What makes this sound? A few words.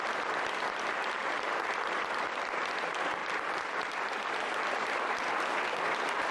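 audience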